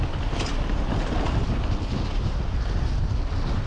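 Steady wind buffeting a GoPro action camera's microphone during a mountain-bike ride, a constant loud rumble with hiss above it.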